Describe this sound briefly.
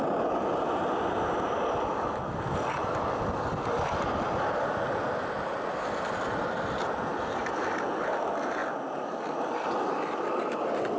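Skateboard wheels rolling on concrete, with the board sliding along a concrete ledge and a metal rail.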